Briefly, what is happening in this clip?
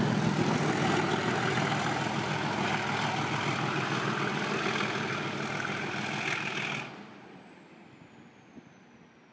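Class 37 diesel locomotives (English Electric V12) under power passing close by, the engine noise loud and steady with a thin high turbocharger whistle over wheels running on the rails.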